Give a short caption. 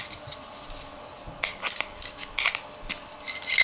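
Plastic K'nex pieces clicking and rubbing as a gear is pushed onto a rod and fitted into the frame by hand: a string of small sharp clicks and short scrapes.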